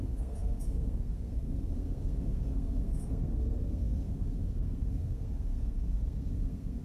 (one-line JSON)
{"title": "Lokvica, Miren, Slovenia - Electric tower in the wind with contact microphone.", "date": "2020-12-27 11:02:00", "description": "Electric tower in the wind with contact microphone.\nRecorded with MixPre II and AKG C411, 60Hz HPF, denoise.", "latitude": "45.88", "longitude": "13.60", "altitude": "230", "timezone": "Europe/Ljubljana"}